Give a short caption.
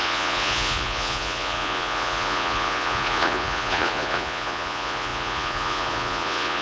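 Poclain tracked hydraulic excavator's engine running steadily among demolition rubble, with a few sharp knocks of debris.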